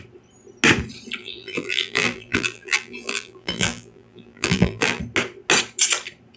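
Eating sounds: a string of short, sharp clicks and clinks at irregular intervals, with brief quiet gaps between them.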